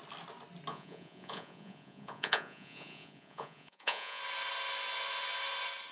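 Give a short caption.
Light clinks of a sheet-metal disc being handled.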